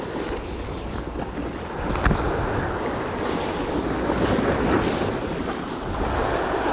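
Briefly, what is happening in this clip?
Sea surf washing against the rocks in several swelling surges, with wind buffeting the microphone.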